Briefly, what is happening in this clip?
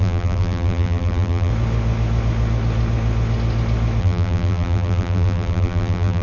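A steady low hum with an even hiss behind it, unchanging in pitch and level.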